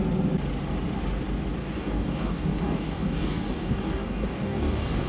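Steady road and traffic noise from a car driving through city streets, with a low rumble. A short pitched sound cuts through just before the end.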